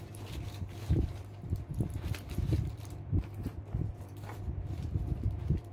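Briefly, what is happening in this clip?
Electric fan running with a steady hum, under irregular clicks and knocks of small objects being handled.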